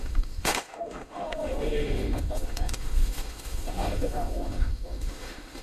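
A single 12-gauge shotgun blast about half a second in, fired at a teal flying over the decoys.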